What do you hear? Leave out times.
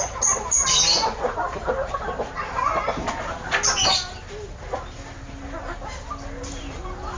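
Bangkok game fowl clucking in short, low calls, with a few brief scratchy noises.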